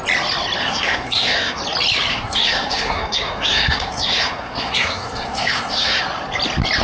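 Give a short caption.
A pack of banded mongooses mobbing a snake, keeping up a dense, continuous chorus of rapid high chirps and twitters, each call dropping quickly in pitch. A few sharp knocks cut through.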